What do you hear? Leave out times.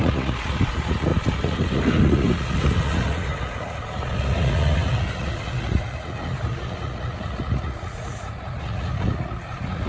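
Ford 7.3 Powerstroke V8 turbo-diesel in a 1999 F-250 pickup running at low engine speed as the truck moves slowly, its note shifting a little up and down.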